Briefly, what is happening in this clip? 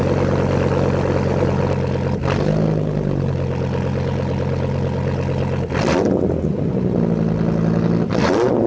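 Dodge Ram SRT-10's 8.3-litre Viper V10 heard at its twin exhaust tips: a steady idle broken by several short revs.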